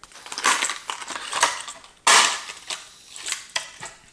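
Hard plastic blister packaging around a fishing crankbait being pried and cracked open by hand: a series of sharp crackling crunches, about one a second, the loudest about two seconds in.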